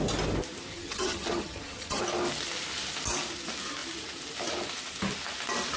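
Sliced onions frying in oil in a steel kadhai, a faint sizzle, while a metal spatula stirs them, scraping and tapping against the pan several times at irregular intervals.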